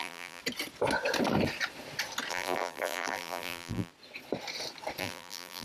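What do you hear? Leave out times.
A caver scrambling over rock: irregular scrapes, knocks and clinks of body and gear against stone.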